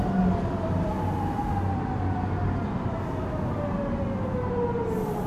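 Fukuoka City Subway Series 2000 train heard from inside the car: the Hitachi GTO-VVVF inverter and traction motors give off a whine that slides steadily down in pitch, stepping back up to a higher tone and falling again, over a steady rumble of running gear. The falling pitch marks the train slowing under electric braking. A brief hiss comes near the end.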